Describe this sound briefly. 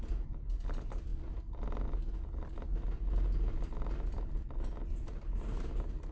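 Cabin noise inside an electric minibus driving over cobblestones: a steady low tyre rumble, with frequent rattles and creaks from the bodywork.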